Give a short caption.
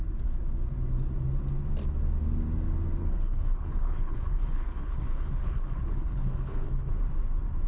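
Steady low rumble of road and engine noise inside a moving car's cabin at highway speed.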